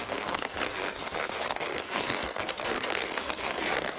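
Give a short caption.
Horses walking on a dirt and gravel trail: a steady run of hoof clip-clop from the ridden horse and the one just ahead.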